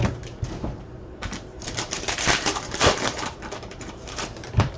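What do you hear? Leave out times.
Trading cards being handled and flipped through.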